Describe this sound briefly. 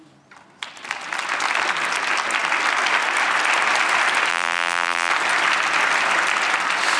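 Audience applause in a large hall. A few scattered claps come first.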